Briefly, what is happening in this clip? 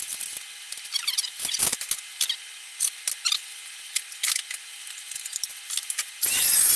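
Work sounds of plywood and tools being handled on a chest freezer lid: scattered clicks and knocks.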